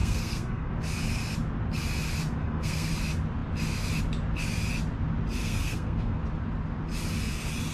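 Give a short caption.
Paint being sprayed in short passes.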